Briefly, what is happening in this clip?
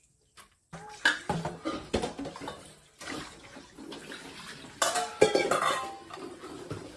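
Tap water running into a stainless steel bowl and sink while small fish are swished and rinsed by hand, with clinks and knocks of metal bowls and a wire colander against the sink.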